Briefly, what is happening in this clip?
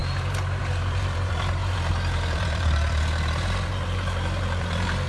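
Small crawler bulldozer's diesel engine running steadily under load as it pushes dirt, its low note stepping up and down a few times, with occasional short knocks.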